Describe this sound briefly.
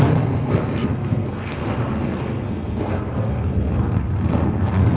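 F-35 fighter's single F135 jet engine at high power as the jet climbs away.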